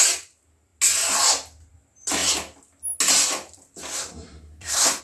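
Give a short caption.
A spatula scraping and stirring thick ground amla paste around a nonstick kadhai: about seven scraping strokes at an uneven pace while the paste cooks down.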